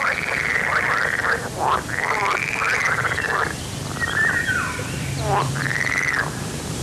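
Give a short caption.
Pond frogs croaking.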